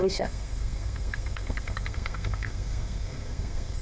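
A quick run of faint, sharp clicks, about eight a second for roughly a second and a half, over a low steady hum.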